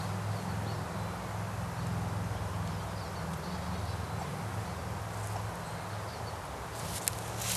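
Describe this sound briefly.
Low, fluctuating rumble of wind buffeting the microphone.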